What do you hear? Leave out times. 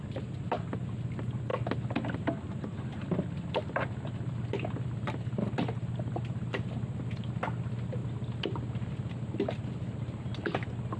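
Water lapping against the hull of a small wooden boat.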